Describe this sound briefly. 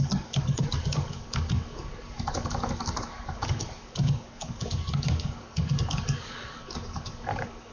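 Typing on a computer keyboard.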